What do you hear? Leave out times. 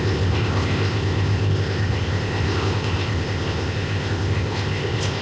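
Truck-mounted borewell drilling rig running steadily with a loud, even low drone, while muddy water and cuttings are blown up out of the borehole and splash out around the casing.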